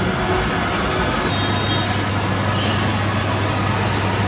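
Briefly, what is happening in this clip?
Steady, dense background din of a busy indoor food hall.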